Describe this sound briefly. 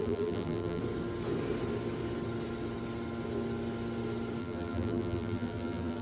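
Electric motors and hydraulic pump of a scrap-metal baler running with a steady hum and whine.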